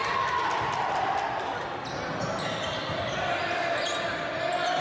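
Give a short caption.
Youth basketball game in a gym with a hardwood court: the ball bouncing on the floor, players and spectators calling out, all echoing in the hall.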